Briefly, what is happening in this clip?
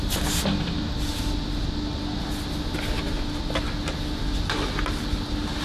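Steady workshop hum with a few faint handling clicks and rustles as a welding helmet is flipped down and a TIG torch is brought to a stainless pipe; no arc is struck yet.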